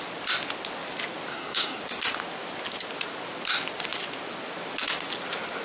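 Keys on a ring clinking against a Best 11B72 padlock's metal body while a key is handled in its core: scattered sharp metallic clicks and jingles at irregular intervals.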